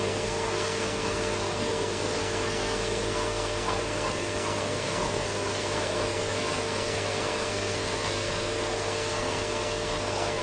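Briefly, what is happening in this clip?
Aquarium pump and aeration running: a steady hum under a constant hiss of air bubbling through the tank water.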